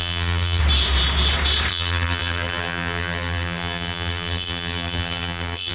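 Busy street traffic: a heavy vehicle's engine rumbles close by, loudest in the first half. Over it come repeated short, high-pitched horn toots.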